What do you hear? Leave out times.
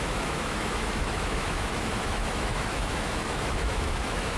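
Water pouring over a tiered rock cascade into a pond: a steady splashing rush.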